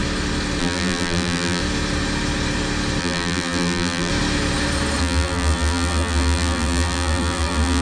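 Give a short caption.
Tormach CNC mill with its spindle in the low belt range, driving a 3/8-inch end mill through Hastelloy X under flood coolant. The cut runs steady and smooth, with no chatter: a mechanical drone and coolant hiss.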